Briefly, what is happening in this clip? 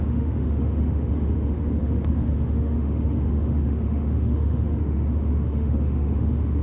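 Steady low rumble of an Airbus A320-200's passenger cabin: engine and air-conditioning noise heard from a seat, unchanging throughout.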